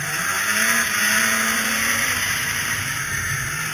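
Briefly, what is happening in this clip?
Polaris two-stroke snowmobile engine running at trail speed.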